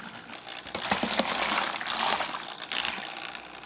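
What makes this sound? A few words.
running water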